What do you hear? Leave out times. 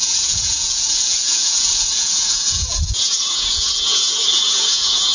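Water gushing from a water column's hose into a steam tank locomotive's tank.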